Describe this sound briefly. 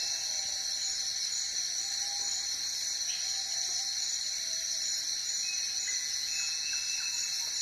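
Tropical rainforest insect chorus.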